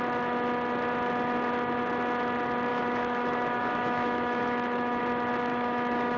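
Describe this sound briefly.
The motor and propeller of an FPV model airplane running at a steady throttle, giving a constant humming drone.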